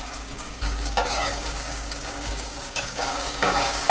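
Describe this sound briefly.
Egg omelette frying in hot oil in a cazuela: a steady sizzle full of small spattering pops, with a metal spatula scraping and turning it in the pot.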